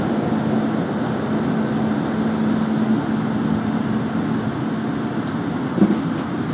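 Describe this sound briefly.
Inside a SEPTA Kawasaki light-rail trolley running through the subway tunnel.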